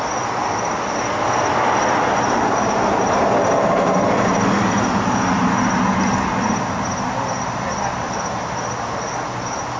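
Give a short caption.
Night ambience: a steady high-pitched insect trill over a constant low background hum.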